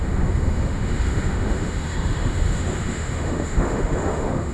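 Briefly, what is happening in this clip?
Align T-Rex 600E electric RC helicopter in flight: its rotor and motor whine, rising and falling in pitch, over heavy wind buffeting on the microphone.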